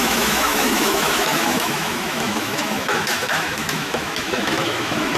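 A few light clicks and taps of hands handling the metal and plastic case of an all-in-one desktop computer, several close together past the middle, over a steady background hiss.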